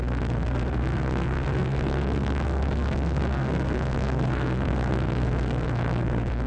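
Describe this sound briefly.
Norton Commando parallel-twin engine and exhaust running loud and steady under way, over a rush of wind noise.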